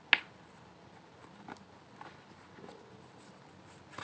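A deck of tarot cards knocked once on the table to square it, a single sharp click about a third of a second in, followed by a few faint ticks of the cards being handled.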